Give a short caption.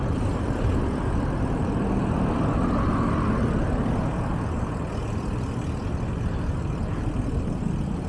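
Road traffic passing on the street alongside, over a steady low rumble of wind on the microphone from riding.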